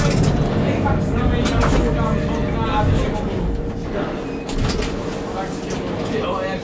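Inside a tram driver's cab as the tram pulls away from a stop: a low rumble with a steady thin humming tone, and faint voices on and off.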